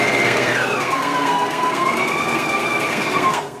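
Electric sewing machine stitching a seam in fabric, its fast needle rhythm under a motor whine that drops in pitch about a second in as the machine slows, then stops suddenly near the end.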